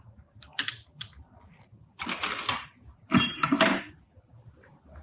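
Light mechanical clicks, then two short half-second bursts of whirring and rustling from work at an industrial straight-stitch sewing machine, as the fabric and thread are set up for topstitching.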